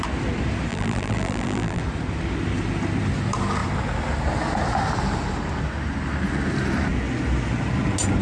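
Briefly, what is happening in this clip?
Passing road traffic.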